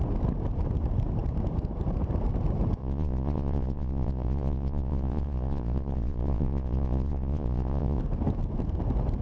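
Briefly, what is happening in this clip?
Steady wind rushing over the microphone of a motorcycle-mounted camera while riding, with the motorcycle's running and road noise underneath.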